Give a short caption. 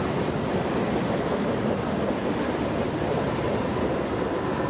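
Freight cars of a mixed freight train (boxcars, tank cars and covered hoppers) rolling past: a steady, loud rumble and clatter of steel wheels on the rails.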